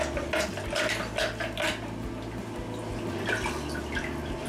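Plastic bath toys knocking and bathwater splashing in a bathtub: sharp hollow knocks about every half second for the first two seconds, softer splashing after, and another knock near the end.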